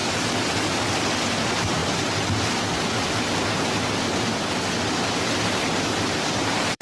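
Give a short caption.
Muddy mountain torrent rushing and cascading between boulders: a loud, steady roar of white water.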